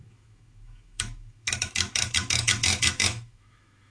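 Detented vertical-gain rotary switch on a Heathkit OS-2 tube oscilloscope clicking through its steps: one click, then a fast run of about eight clicks a second for nearly two seconds. It is being worked back and forth to clean its contacts, because the switch needs massaging.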